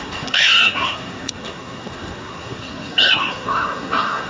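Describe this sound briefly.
Animal calls.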